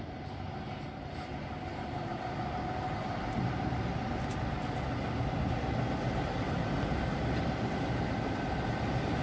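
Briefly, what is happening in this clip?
DAF N 3300 DKX truck's turbocharged, intercooled six-cylinder diesel running as the truck drives off.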